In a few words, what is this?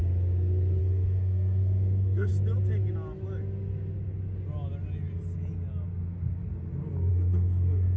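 car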